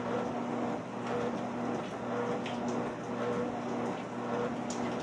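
Treadmill running as someone walks on it: a steady motor hum that swells in a regular beat about once a second, with rain falling in the background.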